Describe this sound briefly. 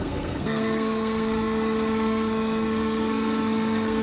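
Hydraulic scrap-metal baler running as its lid lowers over a charge of coiled steel wire: a rough rumbling noise.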